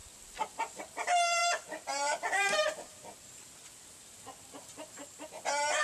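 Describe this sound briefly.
Chickens calling over and over.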